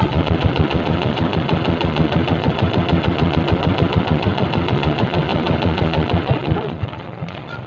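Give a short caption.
Outrigger fishing boat's small engine running at speed with a rapid, even pulsing beat.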